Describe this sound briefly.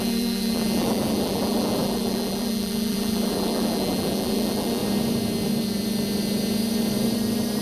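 Steady hum and whine of a TBS Discovery quadcopter's electric motors and propellers, heard through its own onboard camera, with a few passing rushes of noise.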